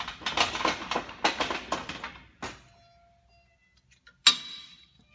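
Manual pallet jack rolling on a concrete floor, its steel forks sliding under a wooden pallet, giving a dense rattling clatter for about three seconds. A single sharp metallic clank with a brief ring follows about four seconds in.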